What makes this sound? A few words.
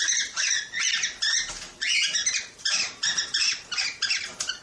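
cockatiel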